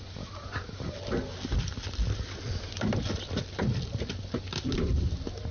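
Stones and dry debris being shifted by hand and underfoot on a rubble slope: soft rustling with scattered sharp clicks and knocks of stone on stone.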